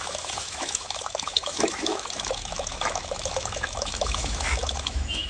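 Water trickling and pouring as a bottle is filled at a water source, with a low rumble in the second half.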